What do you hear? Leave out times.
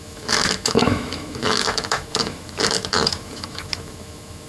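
A small DIP chip's metal pins scraping against a 3D-printed plastic IC pin straightener as the chip is pressed and worked through it to bend its pin rows straight.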